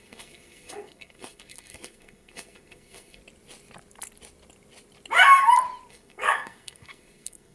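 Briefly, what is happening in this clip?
Chewing heard close up at the mouth: soft wet smacks and small clicks of lips and teeth.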